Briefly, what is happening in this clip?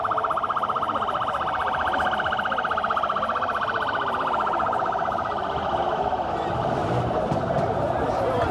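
An escort vehicle's siren sounding continuously, its pitch sweeping up and down with a fast warble, over the noise of a crowd.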